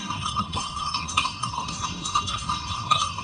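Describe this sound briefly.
Small bells on a grazing flock of sheep tinkling continuously and unevenly, many overlapping light rings, over a steady low rumble.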